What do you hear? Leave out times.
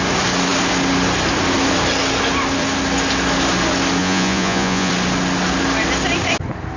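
A passenger boat's engines running steadily underway, a low droning hum under the loud hiss of wind and rushing water from the wake.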